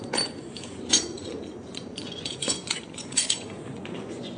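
Steel links of a broken tractor chain clinking and a wrench clanking as they are handled and picked up: a series of separate sharp metallic clinks, a few with a short ring.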